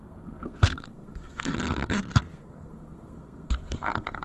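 Handling noise from a hand adjusting a webcam: a sharp knock about half a second in, then about a second of rustling and scraping that ends in another knock, then a quick cluster of clicks and knocks near the end.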